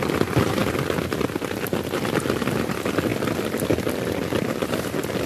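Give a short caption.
Heavy rain falling, a loud, steady, dense patter of drops.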